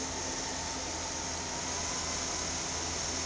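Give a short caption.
Cooling fans of rack-mounted servers whirring steadily, with a constant low hum and a faint high whine on top.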